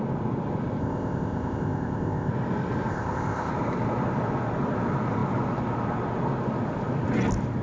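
Steady road noise of a car cruising at motorway speed, tyres on asphalt and engine, heard from inside the cabin. About seven seconds in there is a brief louder thump, and a sharp click follows soon after.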